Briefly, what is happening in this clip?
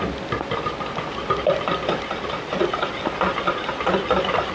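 Wire whisk beating an egg into a flour-and-water batter in a metal saucepan.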